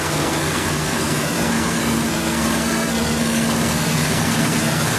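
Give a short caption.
A 300-bar high-pressure washer unit running steadily: a motor-driven pump hums under the hiss of the water jet blasting the tunnel wall.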